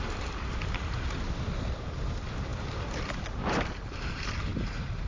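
Wind buffeting the microphone in a steady low rumble, with a short rushing noise about three and a half seconds in.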